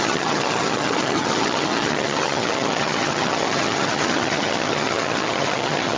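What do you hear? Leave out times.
Creek water rushing steadily over a small cascade into a pool.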